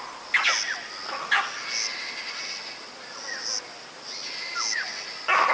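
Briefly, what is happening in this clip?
A vervet monkey, mainly one animal close up, giving its leopard alarm call.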